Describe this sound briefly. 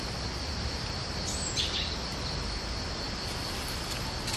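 Steady high-pitched chorus of insects such as crickets.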